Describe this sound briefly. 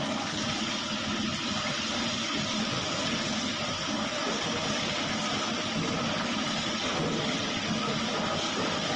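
Masala-coated fish steaks sizzling steadily as they shallow-fry in hot oil in a pan, with a couple of light knocks from utensils.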